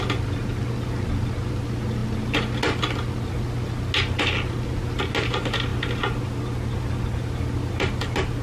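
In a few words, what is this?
cat feeder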